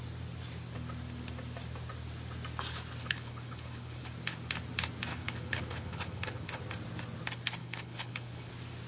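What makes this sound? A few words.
ratchet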